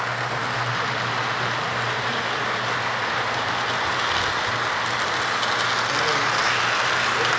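Lionel O-gauge model train, a 4-4-0 General-type steam locomotive pulling freight cars, running on three-rail track: a steady rumble and clatter of wheels on the rails, with a low hum underneath that fades about halfway through.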